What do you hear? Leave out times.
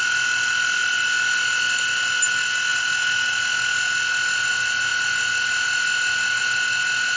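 Milling machine spindle turning a boring head that bores out the big end of an air-compressor connecting rod, a steady high-pitched whine.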